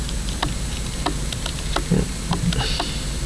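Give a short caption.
Camera autofocus clicking.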